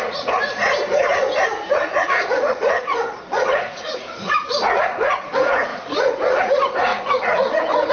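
Dogs fighting: a Rottweiler and a Doberman attacking another dog, with continuous overlapping yelps, cries and barks.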